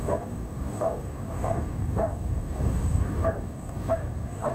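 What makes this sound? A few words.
dog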